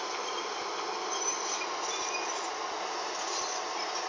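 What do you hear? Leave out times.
Rapier W2000 walking dragline's machinery running.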